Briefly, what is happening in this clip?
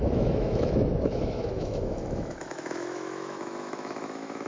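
2003 Kawasaki KX250's single-cylinder two-stroke engine, fitted with an FMF Gnarly pipe and Pro Circuit Shorty 304 silencer, revving hard, its pitch climbing and dropping again and again.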